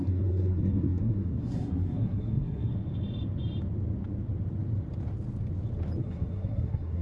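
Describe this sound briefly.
Steady low engine hum and road rumble of a moving car, heard from inside the cabin.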